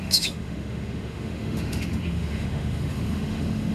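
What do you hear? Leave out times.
A pair of caged blue lovebirds giving short, sharp chirps now and then.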